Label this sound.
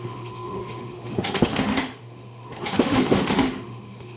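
carton stapler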